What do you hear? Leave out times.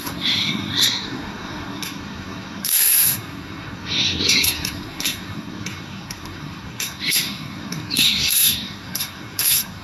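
Balisong butterfly knife being flipped: irregular metallic clicks and clacks as its 7075 aluminium handles swing around the blade and strike each other, with a few louder clacks among the lighter ticks.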